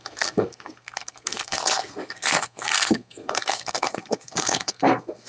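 Trading card pack wrapper crinkling and cards being handled: a run of short, irregular rustles and crinkles.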